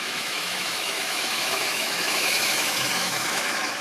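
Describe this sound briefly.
Model railway train running on the track: a small electric motor whines and the wheels rattle over the rails. It runs in two short stretches that start and stop, with clicks between.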